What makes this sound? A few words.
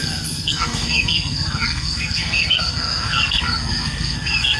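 birds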